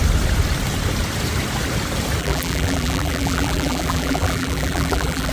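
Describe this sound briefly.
Small rocky waterfall trickling and splashing steadily down a stone bank.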